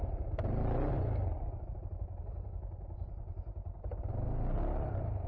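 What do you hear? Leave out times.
A stuck ATV's engine revving in repeated surges as the machine tries to climb out of deep mud.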